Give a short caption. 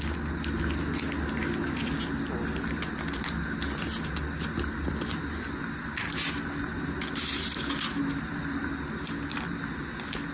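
Scattered clicks and short crinkles of plastic convenience-store food packaging being handled and opened, over a steady low hum.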